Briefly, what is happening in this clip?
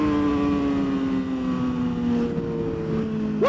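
Superbike's inline-four engine running hard at speed.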